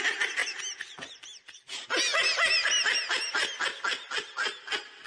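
High-pitched laughter: a fast run of short 'ha' pulses, about six a second. It fades after the first second and then picks up again, loud and hearty, about two seconds in.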